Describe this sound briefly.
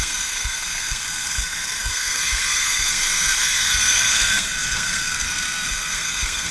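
Electric moped's brushless motor (Axi 5345/14HD) whining while riding.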